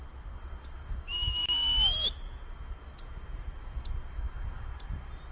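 A high, steady whistle sounded to call a dog: one long note about one and a half seconds in, lasting about a second and rising slightly at its end, and a second long note starting near the end.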